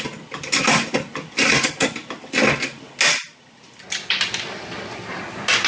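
Hand pop-rivet gun squeezed repeatedly to set a 4 mm blind rivet through steel trunking: a run of sharp clicks about every half second, ending in a sharper snap about three seconds in as the rivet sets. A few lighter clicks and knocks follow near the end.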